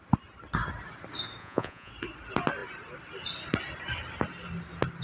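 Irregular sharp clicks and light knocks, a few close together and some a second or so apart. Short faint high chirps sound in the background.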